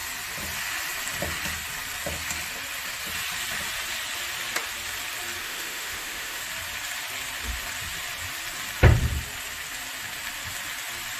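Sliced vegetables sizzling in a frying pan as they are stirred with a wooden spatula, with small scraping knocks and one louder thump about nine seconds in.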